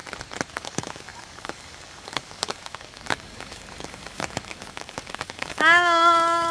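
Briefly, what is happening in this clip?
Steady rain, with many drops tapping sharply on an umbrella overhead.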